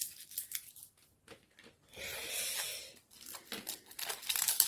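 Wrapping on a rolled diamond painting canvas being handled and picked open: scattered crinkles and crackles, with a longer rasp of the wrap tearing or rubbing about two seconds in.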